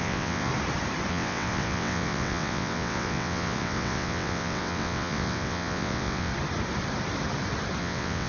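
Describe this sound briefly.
Steady rush of a waterfall: heavy white water pouring over the falls into a mountain river.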